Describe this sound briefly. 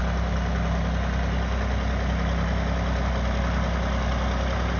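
Restored Case 930 Comfort King tractor's engine running steadily as the tractor is driven slowly over snow.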